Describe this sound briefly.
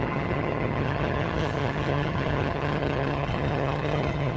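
Diesel semi truck idling steadily, a loud low drone with a faint steady whine over it.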